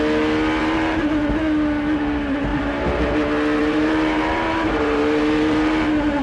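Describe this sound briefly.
Onboard sound of an Acura prototype race car's engine at high revs, the pitch stepping with gear changes.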